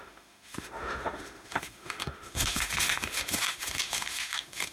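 DVD case being handled: a single knock just after the start, then a dense run of crackling clicks, thickest from about two and a half to four and a half seconds in.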